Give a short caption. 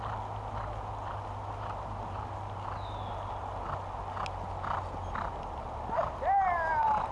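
A motor running steadily with a low hum, under muffled voices talking.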